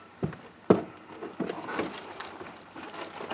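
Two sharp knocks about half a second in, then scuffing and shuffling as a 400-pound boxed gun safe is worked through a doorway.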